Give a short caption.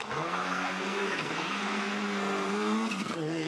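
Rally cars at full throttle passing one after another, each engine note climbing steeply, dropping at a gear change and climbing again as the car accelerates.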